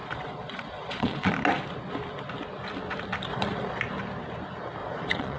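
Wooden chopsticks clicking and tapping against a ceramic bowl while picking up food, with a quick cluster of three sharp clicks about a second in and scattered lighter taps after.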